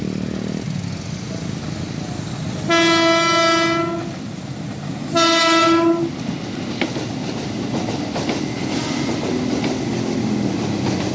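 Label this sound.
train horn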